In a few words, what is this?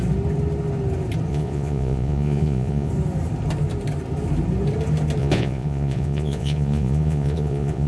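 engine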